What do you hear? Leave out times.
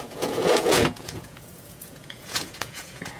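Adhesive silkscreen transfer being peeled off an enamel sign.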